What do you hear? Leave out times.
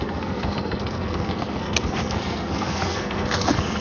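Small open fishing boat's engine idling steadily, a low even hum.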